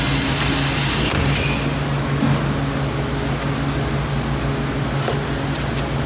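Butcher's knife and hands working beef on a plastic cutting board: a sharp knock about one and a half seconds in and a few faint clicks, over a steady low machine hum.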